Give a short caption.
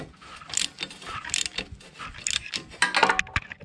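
Socket ratchet clicking rapidly in runs as bolts are unscrewed from the motorcycle's fittings, with short pauses between runs and a few low knocks.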